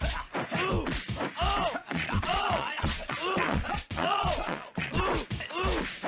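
Rapid repeated thumps, each paired with a short vocal cry whose pitch rises and then falls, about two a second.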